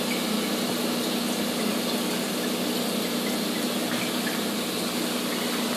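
Steady hum and water rush of an aquarium's pump running.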